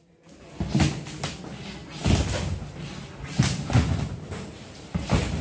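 Demolition of a metal-framed, plastic-sheeted tent structure: irregular bangs and thuds as frame poles are struck with a bar and fall among the sheeting, about seven knocks after a brief quiet start, some coming in quick pairs.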